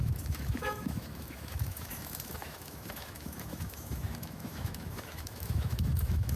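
A ridden buckskin Quarter Horse's hooves thudding rhythmically in soft arena sand, heaviest near the end.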